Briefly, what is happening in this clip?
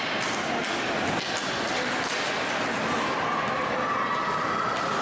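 Ice hockey game sound in an indoor rink: stick and puck clacks and knocks against the boards over indistinct voices from players and crowd.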